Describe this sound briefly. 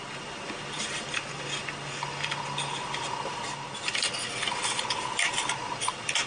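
Irregular small clicks and taps of plastic parts being handled: the plastic gears and black gearbox housing of a toy robot being fitted and pressed together.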